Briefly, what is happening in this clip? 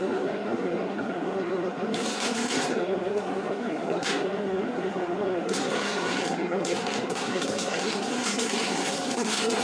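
Stick (arc) welder at a low current setting, the electrode's arc crackling and sizzling in irregular spurts as it lays a weld on thin steel, over the welder's steady hum.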